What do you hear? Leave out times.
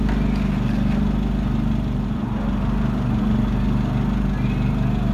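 Propane-fuelled Nissan forklift running steadily under a boy's driving, its engine a constant low hum.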